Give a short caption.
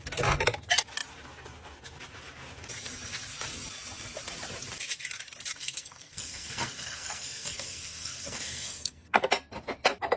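Dishes being hand-washed at a stainless steel sink: a sponge scrubbing soapy ceramic bowls, with ceramic and glass clinking against each other and the sink.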